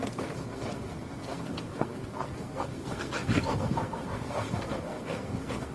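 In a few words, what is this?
dog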